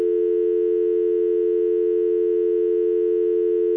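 A steady telephone dial tone: a low two-note hum held unbroken at one pitch.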